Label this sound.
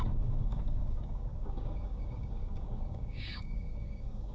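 vehicle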